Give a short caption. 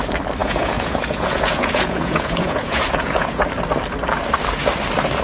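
Pot of chopped sugar beet boiling over a wood fire, a steady bubbling with many small pops throughout, as the beets cook for beet molasses.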